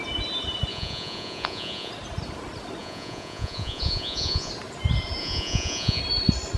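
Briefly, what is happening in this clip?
Several woodland songbirds singing, their short whistled phrases and runs of notes overlapping and repeating.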